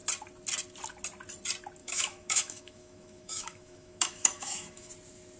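Wire whisk clicking and scraping against the sides of a stainless steel bowl as thin spiced buttermilk is whisked, in a run of irregular metallic clicks, several a second.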